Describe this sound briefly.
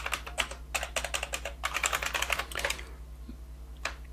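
Typing on a computer keyboard: rapid runs of key clicks in bursts, with brief pauses between them, over a faint steady low hum.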